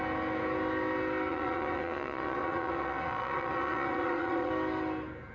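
BNSF diesel locomotive's air horn blowing one long, steady chord, loud, cutting off about five seconds in and leaving the low rumble of the approaching train.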